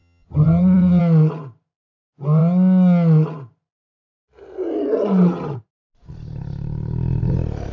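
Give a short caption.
Big-cat calls cut together one after another. First comes a jaguar's hoarse grunting call, about five grunts in quick rhythm. Next are four separate drawn-out roars, a lion's among them.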